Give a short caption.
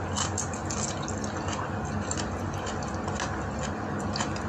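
Close-up eating sounds: soft clicks and squishes of dried fish and rice being picked apart with the fingers and chewed, scattered over a steady background hum.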